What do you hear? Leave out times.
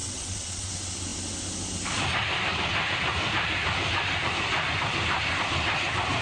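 Garratt-type steam locomotive starting a freight train, with a loud, steady hiss of steam from its cylinders.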